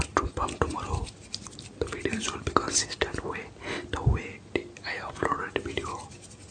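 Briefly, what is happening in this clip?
Fast ASMR hand sounds close to the microphone: hands and fingers rubbing, tapping and clicking in quick runs, mixed with whispered mouth sounds.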